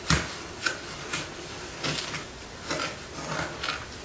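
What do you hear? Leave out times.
A spoon knocking and scraping against a glass mixing bowl while softened butter and sugar are creamed by hand. It makes irregular clicks.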